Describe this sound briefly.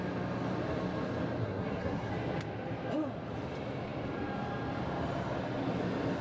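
A loud, steady rumbling noise that does not let up, with faint voices mixed into it.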